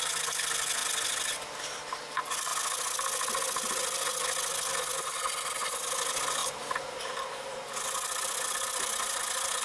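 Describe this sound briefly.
Sandpaper rubbing on a wooden ukulele neck: hand sanding in long, steady passes, broken by short pauses several times, to level the neck so it sits straight.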